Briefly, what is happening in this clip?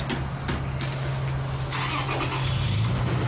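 A car engine running nearby, a steady low hum, with knocks and rustling from the phone being handled.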